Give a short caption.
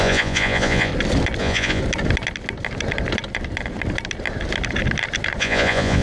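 Mountain bike rolling fast over a rough dirt trail: a dense, continuous clatter of rattles and knocks from the bike with tyre noise on the dirt.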